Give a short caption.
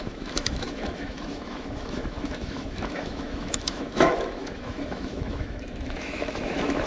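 Cross-country mountain bike rolling along a dirt trail.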